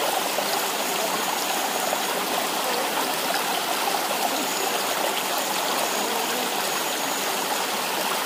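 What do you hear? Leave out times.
A river flowing steadily: an even rush of water.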